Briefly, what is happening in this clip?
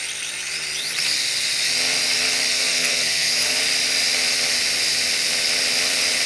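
Motor and propeller of a small radio-controlled aircraft, heard from the onboard camera.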